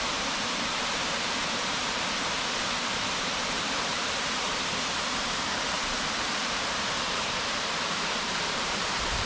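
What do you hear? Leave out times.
Steady rush of falling water, even and unbroken, with a few faint low bumps.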